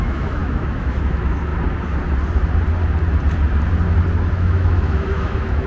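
Steady outdoor city background noise, a low rumble with an even hiss above it and no distinct events.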